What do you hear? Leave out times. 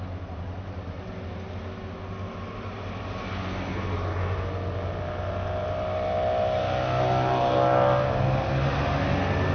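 Small vintage microcars, Goggomobils with their little two-stroke twin engines among them, driving slowly past one after another.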